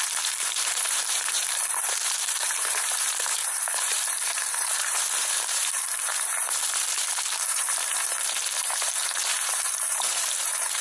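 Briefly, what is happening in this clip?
Chicken frying in hot oil: a steady sizzle with scattered crackles and pops.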